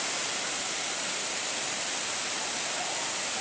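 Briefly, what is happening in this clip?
Dudhsagar Falls, a tall waterfall plunging down a rock face into a pool: a steady, loud rush of falling water.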